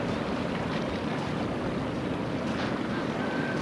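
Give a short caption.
A steady, even wash of river ambience.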